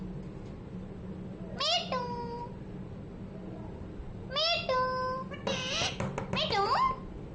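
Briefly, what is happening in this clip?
Rose-ringed parakeet (Indian ringneck) giving a series of about five short, high-pitched, voice-like calls, each sliding down and up in pitch, with brief pauses between.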